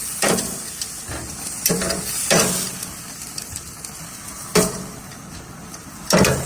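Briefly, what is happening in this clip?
Food sizzling, with a cooking utensil scraping and knocking about half a dozen times at irregular intervals.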